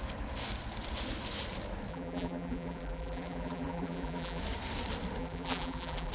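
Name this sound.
footsteps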